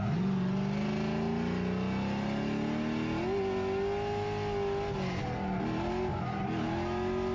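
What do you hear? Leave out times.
LS V8-swapped Nissan 240SX (S14) drift car driven hard, with tyres squealing through the drift.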